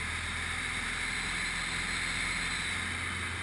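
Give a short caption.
Piston engine and propeller of a Grob light aircraft droning steadily in aerobatic flight, heard inside the cockpit under a loud rush of air over the canopy.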